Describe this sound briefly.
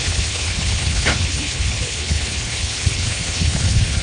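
Beef burger patties sizzling on a hot propane flat-top griddle (Blackstone 22-inch): a steady frying hiss.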